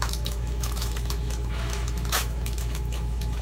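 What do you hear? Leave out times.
Light crinkling and small clicks of a foil Pokémon booster pack being handled and torn open.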